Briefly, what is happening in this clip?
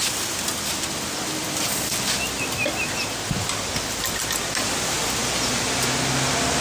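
Scattered metallic clicks and clinks from hands working the controls of a Sundial stationary engine as it is readied to start.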